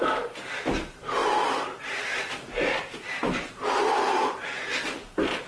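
A man breathing hard through slow burpees, loud exhalations over and over, with a few dull thuds of feet and hands landing on a carpeted floor.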